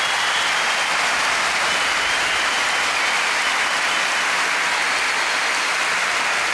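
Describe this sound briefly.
A crowd applauding, with dense, steady clapping.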